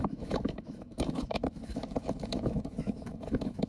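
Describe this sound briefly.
Screwdriver backing out small Torx T15 screws from a hard saddlebag's latch hardware.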